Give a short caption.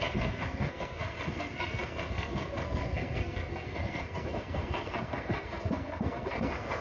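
Passenger coach of a diesel-hauled express running at speed, heard from the open door: a steady rumble and clatter of wheels on the track, with rushing air.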